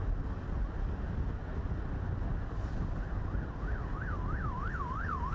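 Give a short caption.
Loud, steady road noise of a motorcade of SUVs driving past.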